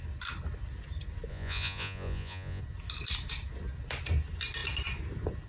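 Small hand tool tightening the bolts on an old snow machine's steel brake disc: faint, irregular metallic clicks and light scrapes.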